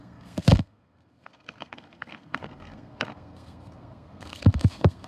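Handling noise from the recording phone: a loud bump, a string of light taps and rubs, then a cluster of louder knocks near the end.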